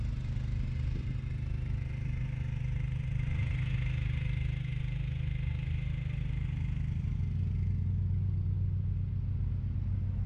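An engine idling steadily, with a faint higher whine between about one and a half and seven and a half seconds in.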